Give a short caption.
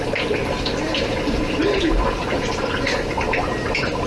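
Hot cooking oil bubbling and crackling in a deep pot as a small flour tortilla fries into a taco shell, with irregular small pops throughout.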